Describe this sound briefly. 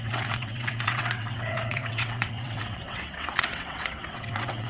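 Puppies eating dry kibble from a tray.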